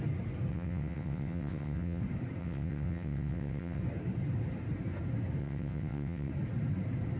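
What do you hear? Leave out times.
Steady low rumble inside the cabin of a Boeing 737-800 in flight, its CFM56 jet engines and the airflow heard from a window seat during the descent.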